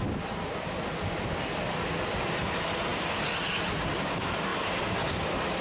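Passenger coaches of a steam-hauled train rolling past at low speed: a steady rumble and rush of wheels on the rails.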